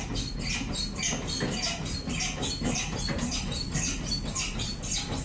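Hand-operated hoist on a steel gantry crane being worked to take up the lift on a lathe, giving a rapid, uneven run of light metallic clicks and rattles.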